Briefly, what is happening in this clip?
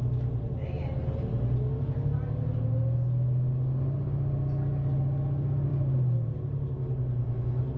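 Cummins ISL diesel engine of a 2008 New Flyer D35LF transit bus heard from inside the cabin, very rumbly, pulling away and cruising, its pitch rising and falling as the Allison automatic works through the gears.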